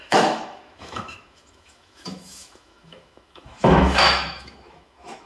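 Wooden blocks knocking and clattering as a length of timber is wedged under a generator's steel frame, with a few separate knocks; the loudest, heaviest knock comes about three and a half seconds in.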